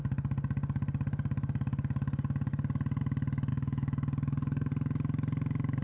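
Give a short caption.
Old-model Royal Enfield Bullet Electra 350's cast-iron single-cylinder four-stroke engine thumping steadily on the move. Its beat drops away briefly and picks up again a few times.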